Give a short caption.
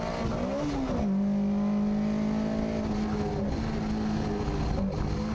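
Lada VFTS rally car's four-cylinder engine at full racing effort, heard from inside the cabin. Its pitch climbs and drops back several times as the car accelerates through the gears and lifts for corners.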